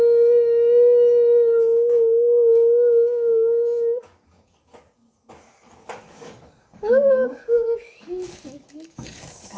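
A young girl's voice holding one long wordless note, steady with a slight wobble, for about four seconds; a shorter vocal sound that bends up and down follows around seven seconds in.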